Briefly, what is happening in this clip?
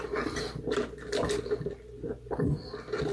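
A fountain soda being sipped through a straw and swallowed: a string of short, faint sips and gulps, close to the microphone.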